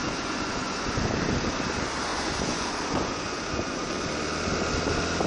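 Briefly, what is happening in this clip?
Wind buffeting hard on a phone's microphone while it moves along a road, with a vehicle's running noise beneath.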